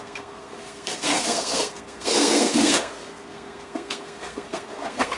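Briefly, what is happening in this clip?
Packing tape being ripped off a cardboard mailing box.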